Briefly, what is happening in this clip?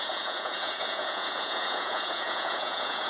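Freight cars of a BNSF mixed manifest train rolling past: a steady, unbroken noise of steel wheels on rail with the rattle of tank cars and boxcars.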